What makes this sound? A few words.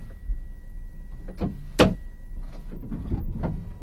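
train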